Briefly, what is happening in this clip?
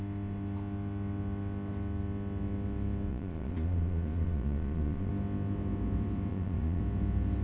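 Steady electrical hum in the saloon of a Class 321 electric multiple unit, with an even set of low tones.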